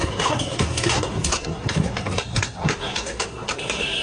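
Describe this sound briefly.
Two metal spatulas scraping and clinking against a large flat tawa griddle as vegetable pulao is stirred, with many sharp clicks, and a steel bowl of rice is tipped out onto the griddle.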